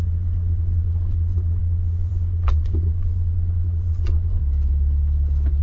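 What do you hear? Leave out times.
Jeep Wrangler engine running at low revs with a deep, steady rumble and slight changes in pitch. A few sharp clicks and knocks are scattered through it.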